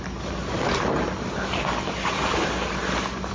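Rustling of a nylon rain jacket and a backpack as the backpack is handled and slung onto the shoulders, in soft uneven swells with the loudest about a second in.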